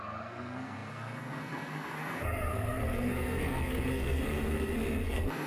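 MAN race truck's diesel engine pulling hard under acceleration, its pitch climbing. From about two and a half seconds in it is louder and deeper for about three seconds, heard close up on board the truck, then drops back to the trackside sound.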